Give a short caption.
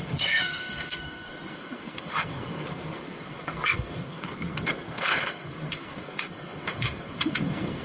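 Thin metal panels of a folding Firebox camp stove clinking, clicking and scraping as they are handled and slotted together.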